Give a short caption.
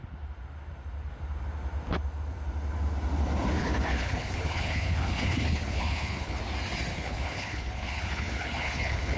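Locomotive-hauled passenger train passing close at speed, its coach wheels clattering over the rail joints in a quick, even rhythm over a low rumble.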